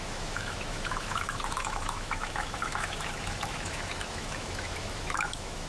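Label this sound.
pouring water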